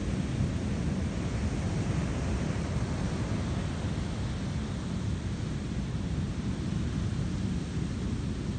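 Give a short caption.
Heavy ocean surf breaking and washing up a sand beach.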